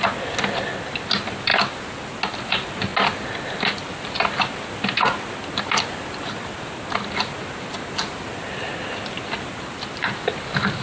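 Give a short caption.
Slime being squeezed and poked into a mesh slime ball by hand.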